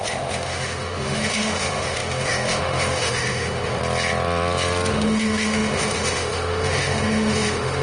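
Backpack brush cutter's small petrol engine running under load as its blade cuts through grass and thin brush. The engine speed rises and dips slightly, with a few sharp ticks near the start as stems and debris strike the blade.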